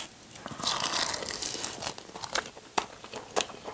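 A crisp sheet of roasted seaweed (gim) crinkles and crunches about a second in as it is wrapped around rice and bitten, heard up close. Scattered small chewing clicks follow.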